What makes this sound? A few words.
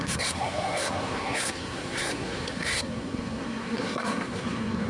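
pouring water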